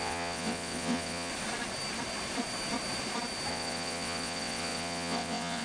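CNC router running its job: a steady hiss with a thin high whine from the spindle and dust extraction, and a low motor hum that comes and goes as the gantry moves, louder near the end.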